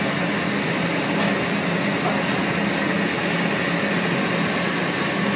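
Steady, even machine noise from a running jewelry chain soldering tunnel furnace line, a broad hum with a faint low tone underneath.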